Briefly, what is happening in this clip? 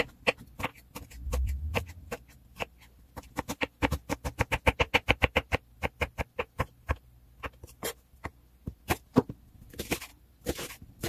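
Kitchen knife chopping on a wooden cutting board.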